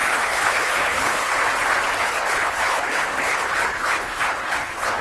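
Audience applauding, starting suddenly and easing slightly near the end.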